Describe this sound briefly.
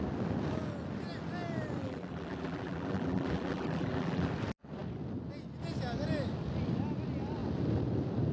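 Wind buffeting the microphone of a phone carried on a moving scooter, over the scooter's running and road noise.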